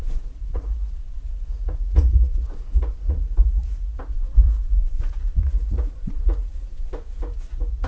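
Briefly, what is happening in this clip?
Makeup brush working bronzer over the face close to the microphone.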